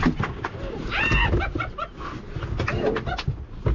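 Knocks and thuds as a blacktip shark is heaved aboard a small fibreglass boat into a cooler and thrashes against it, with a short strained cry about a second in and wind rumble on the microphone.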